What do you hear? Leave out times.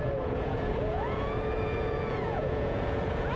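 Vekoma suspended looping coaster train climbing the lift hill, with a steady hum over a low rumble.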